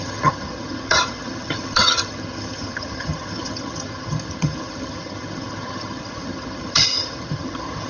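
Spoon clinking and scraping against a ceramic plate of curry and rice. There are three sharp clinks, about a second in, a second later, and near the end, with a few fainter taps between them.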